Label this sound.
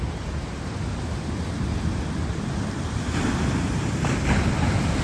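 wind and surf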